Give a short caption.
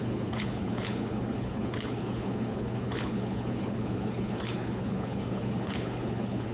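A camera shutter firing repeatedly.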